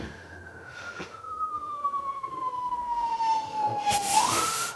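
A single siren-like whistling tone that slowly falls in pitch for about four seconds, then sweeps quickly back up to its starting pitch, with a brief rustle near the end.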